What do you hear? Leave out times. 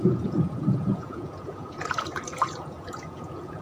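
Water sloshing and lapping against the hull of a small boat as it moves on a pond.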